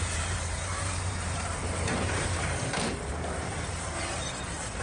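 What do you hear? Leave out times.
Bulldozer's diesel engine running steadily under load.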